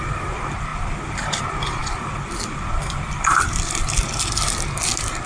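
Hands handling a plastic-wrapped sticker packet and a plastic capsule, with faint clicks and crinkling of the wrapper. There is a brief squeak about three and a half seconds in, followed by denser crinkling.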